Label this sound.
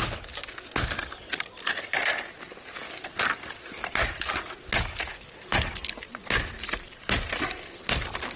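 bamboo splitting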